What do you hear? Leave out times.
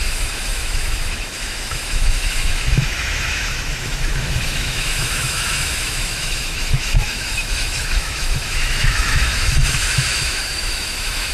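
Wind buffeting a body-worn camera's microphone in uneven gusts while skiing, over the hiss of skis sliding on snow.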